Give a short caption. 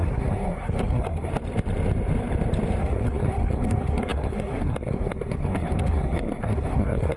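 Vehicle driving on a rough dirt road: a loud, steady rumble of engine and road noise heard from the hood, with the engine's pitch shifting a little now and then.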